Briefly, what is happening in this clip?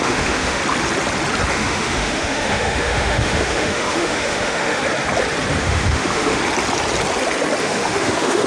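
Shallow stream water rushing steadily over rock, with a few brief clicks of plastic toys knocked against the rock.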